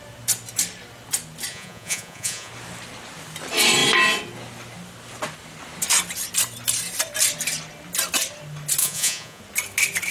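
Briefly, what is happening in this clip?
Steel straightedge clicking and tapping against the freshly milled deck of a cast-iron AMC 258 engine block: scattered light metallic clicks.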